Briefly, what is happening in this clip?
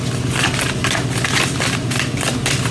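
A tarot deck being shuffled by hand: a quiet, irregular run of soft card flicks and slaps.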